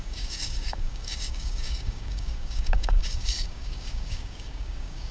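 Gloved hands rubbing and turning a rusty, soil-caked artillery shell, making short bursts of scraping and rustling, with a couple of brief squeaks about a second and two and a half seconds in.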